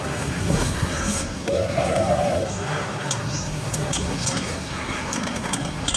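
Countryside ambience: small birds chirping in short high notes, with one wavering call about one and a half seconds in, over a steady low hum.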